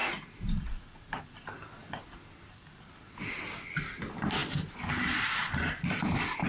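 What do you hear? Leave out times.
Hands handling a plastic ultrasonic humidifier: faint scattered clicks and taps.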